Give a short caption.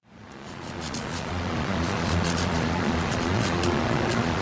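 A metal spoon and fork clinking and scraping against a ceramic bowl as the last of a curry is scooped up, with a few sharp clinks.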